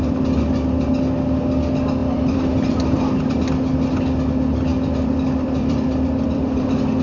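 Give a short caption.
Irisbus Citelis 18 articulated bus's Iveco Cursor 8 natural-gas engine idling steadily with a constant hum, and a few faint ticks scattered through it.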